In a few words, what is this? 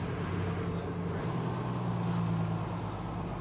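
fire engine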